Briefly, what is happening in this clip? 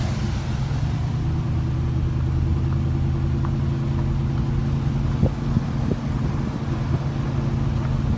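Steady road and engine rumble heard from inside a moving car.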